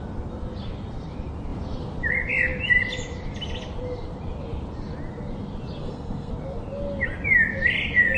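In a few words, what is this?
bird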